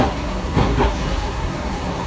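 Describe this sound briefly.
Hankai Tramway streetcar running along the track, heard from inside the driver's cab: a steady low rumble with irregular clacks of the wheels over rail joints.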